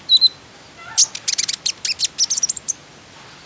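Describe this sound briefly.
Van Hasselt's sunbird (kolibri ninja) calling: rapid, very high, sharp chirps and ticks with short whistled slurs, used as a lure to set other konin singing.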